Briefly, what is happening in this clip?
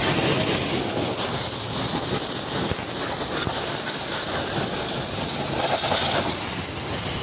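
High-pressure water jet from a coin-operated pressure washer hissing steadily as it sprays a motor scooter, the spray spattering on the bodywork and concrete.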